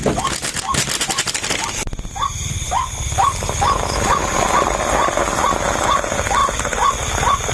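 Water poured into a plastic cup of coffee powder, a steady rush that starts abruptly about one and a half seconds in and stops near the end. Under it, a short rising chirp repeats about three times a second throughout.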